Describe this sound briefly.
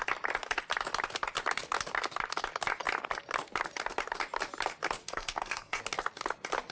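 Applause: a group of people clapping, dense and unbroken throughout.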